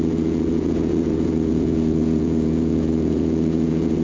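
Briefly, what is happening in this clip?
Junior dragster's single-cylinder engine running at low engine speed, recorded by a camera mounted on the car.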